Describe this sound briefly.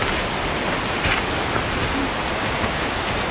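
Insects droning in a steady high tone over the even rushing hiss of a mountain stream.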